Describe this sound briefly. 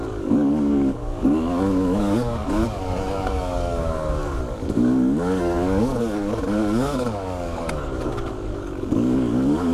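Yamaha YZ250 single-cylinder two-stroke dirt bike engine being ridden, its pitch climbing as it accelerates and dropping back, over and over.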